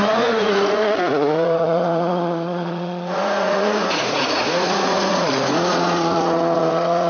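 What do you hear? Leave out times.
Rally cars at full throttle on gravel: engines revving hard and dropping back through gear changes and lifts, with tyres and gravel being thrown. Three cars in turn.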